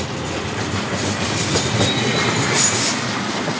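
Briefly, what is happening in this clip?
Midland Metro CAF Urbos 3 tram passing close by.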